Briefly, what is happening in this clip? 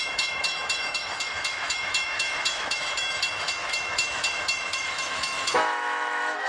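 Approaching diesel locomotives rumbling.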